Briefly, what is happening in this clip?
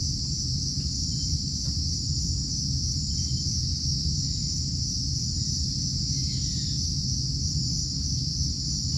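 Steady, unbroken chorus of insects, a high shrill band, over a low steady rumble.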